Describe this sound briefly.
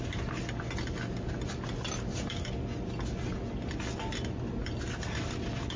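Nylon webbing being worked through the shoulder pad of a scuba harness, with scattered light clicks and metallic taps as the harness hardware touches the metal backplate. The sounds are faint, over a steady low hum.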